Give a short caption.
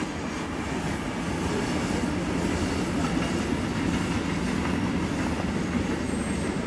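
Freight wagons rolling past on the yard tracks: a steady rumble with occasional clicks from the wheels.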